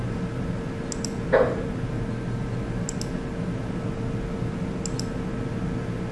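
Computer mouse button clicks: three quick double clicks about two seconds apart as chart tabs are switched. Just after the first click comes a short dull knock, the loudest sound, over a faint steady hum.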